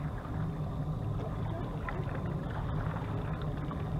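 River water lapping against a rocky bank over a steady low rumble.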